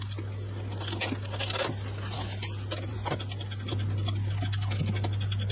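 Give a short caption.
Hands fitting a Corsair H150i PRO radiator into a metal PC case: scattered clicks, knocks and scraping of metal parts and small screws.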